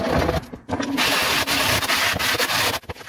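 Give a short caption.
Hand sanding of beech and iroko with a sanding block.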